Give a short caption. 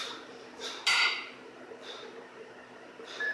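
Two 12 kg kettlebells clanking against each other in the rack position during a two-arm long cycle set. There is a series of sharp metallic clanks, about five of them loud, and some leave a brief ring.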